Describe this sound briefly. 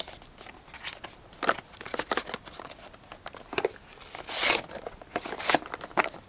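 Hands handling and opening a boxed Flip Mino camcorder's packaging: irregular scrapes, rustles and light knocks.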